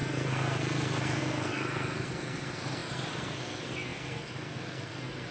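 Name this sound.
road traffic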